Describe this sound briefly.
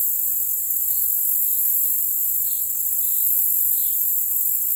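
Steady, high-pitched insect chorus.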